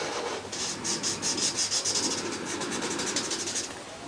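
Winsor & Newton Pro Marker alcohol marker nib rubbing back and forth on paper in quick repeated strokes, filling in a grey swatch square; the strokes stop shortly before the end.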